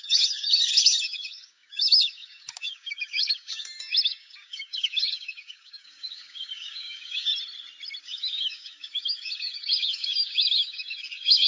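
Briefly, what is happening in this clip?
Lesser whistling ducks calling: shrill, repeated whistled notes.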